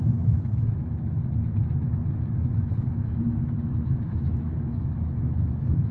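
Steady low rumble of tyres and engine inside a car cabin moving along a freeway.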